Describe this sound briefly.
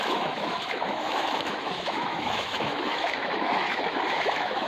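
Legs wading through floodwater: steady splashing and sloshing of moving water.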